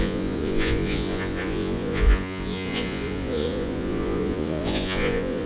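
Scattered clicks of a computer keyboard and mouse: single key presses a second or so apart, with a short cluster of clicks about five seconds in, over a faint steady hiss.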